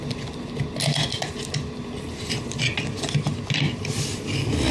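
Light plastic clicks and knocks, about five, spaced irregularly, from a hard plastic action figure and its rebuild-table playset being handled as the table is swung upright on its pivots.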